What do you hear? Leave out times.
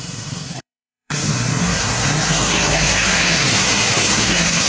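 A motor vehicle's engine hums steadily with background noise.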